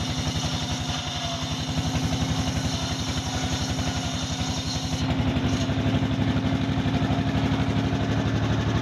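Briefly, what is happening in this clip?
Engine-driven circular saw bench running steadily.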